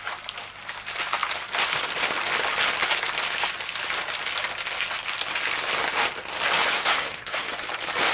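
Clear plastic bag and the small bags of diamond painting drills inside it crinkling and rustling as a hand spreads them about. The crinkling is loudest near the end.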